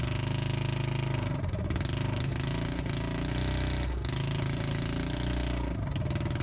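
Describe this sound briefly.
Predator 212 Hemi single-cylinder engine, built with a Stage 2 kit and a hotter cam, being started: three short firing bursts.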